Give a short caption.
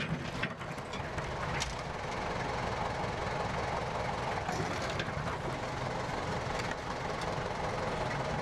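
Soviet T-100 crawler bulldozer's 10.8-litre diesel engine running steadily as the machine crawls forward, with the steel tracks clanking.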